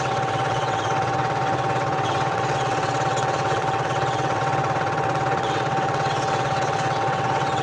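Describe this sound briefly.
Cine film projector running: a steady mechanical whirr with a constant hum, unchanged throughout.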